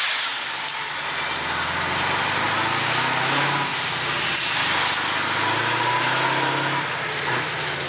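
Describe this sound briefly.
Scania V8 truck engine pulling on the road, heard from inside the cab, its low note stepping up and breaking off again and again with gear changes and throttle.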